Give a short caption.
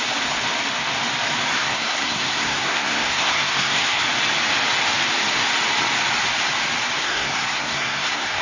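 Lionel post-war O-gauge tinplate trains running on three-rail track: a steady whir of the locomotive motors and the rattle of wheels on the rails.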